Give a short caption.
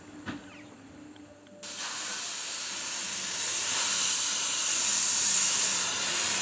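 Narrow-gauge steam locomotive venting steam.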